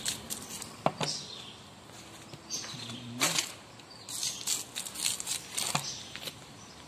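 Granular fertiliser scattered by hand onto loose soil round a young fruit tree: irregular bursts of pattering and rustling as the granules land.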